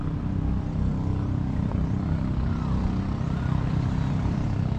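A motor engine running steadily at an even speed, a low drone that holds constant.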